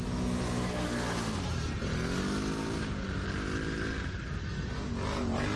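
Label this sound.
ATV engine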